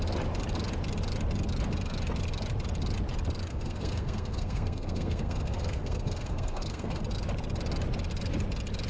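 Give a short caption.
Fishing boat's engine running at a steady idle, a low even hum, under the wash of wind and choppy sea.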